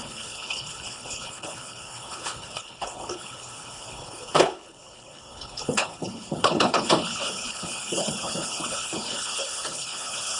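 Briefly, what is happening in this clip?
Garlic sizzling in a hot aluminium pot with a steady hiss while a spoon stirs and knocks against the pot.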